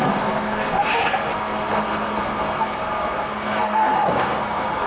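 Interior sound of a JR 211 series 5000 electric train car, the motor car KuMoHa 211-5028: a steady hum under a constant noise, with a few brief higher-pitched sounds about a second in and again about four seconds in.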